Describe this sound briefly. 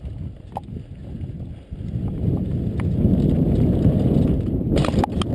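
Mountain bike riding fast down a dirt forest trail: a rumble of tyres and wind on the microphone with the bike rattling over bumps.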